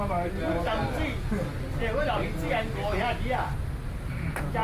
Beitou Park - The young and the elderly